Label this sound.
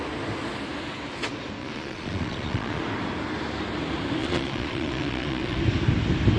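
engine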